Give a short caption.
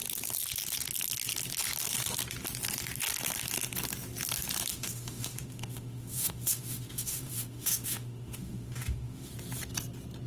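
Foil trading-card pack wrapper being torn open and crinkled.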